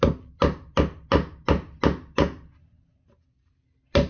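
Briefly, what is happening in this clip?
Claw hammer knocking through a folded cloth on the wooden wall of a hive box, driving a tight dovetail joint together.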